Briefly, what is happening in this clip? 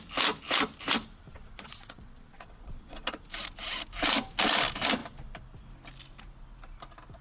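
Cordless power ratchet running in about four short bursts of rattling clicks, loosening small bolts on a car's battery tray.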